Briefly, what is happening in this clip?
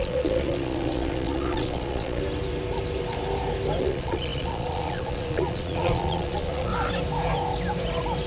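Morning bird chorus in the bush: several birds calling over one another.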